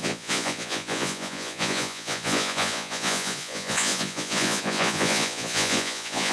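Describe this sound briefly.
A person and a dog moving through a house toward the back door.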